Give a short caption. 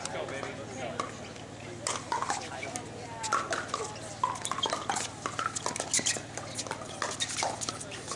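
Sharp pops of pickleball paddles striking plastic balls, many at irregular intervals, over indistinct chatter of spectators and players and a steady low hum.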